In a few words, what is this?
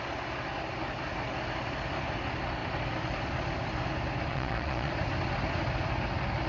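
fire engine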